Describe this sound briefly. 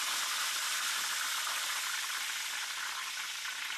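Hot oil sizzling from a deep-frying snakehead fish.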